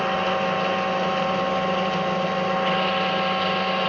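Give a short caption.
Metal lathe running under power while the tool takes a turning cut on an aluminium bar: a steady machine whine made of several fixed tones from the spindle and gear drive.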